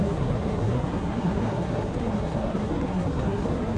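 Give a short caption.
Diesel engines of a U-boat's engine room running steadily: a loud, unchanging low drone with a faint steady hum in it.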